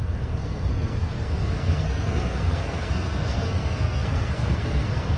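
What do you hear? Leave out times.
Mango velomobile rolling along a paved street: a steady low rumble of tyres and body on the road, mixed with wind on the microphone.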